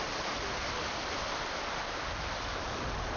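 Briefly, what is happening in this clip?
Small sea waves washing onto a pebbly shore, a steady rush of surf.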